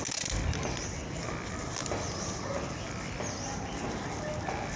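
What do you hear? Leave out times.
Clear plastic grafting film crinkling and rustling in the hands as it is wound and tied: a few short crackles.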